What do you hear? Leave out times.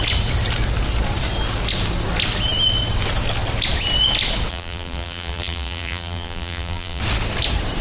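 Outdoor rural ambience.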